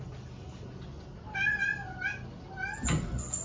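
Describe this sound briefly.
Domestic cat meowing: three short, high meows in quick succession.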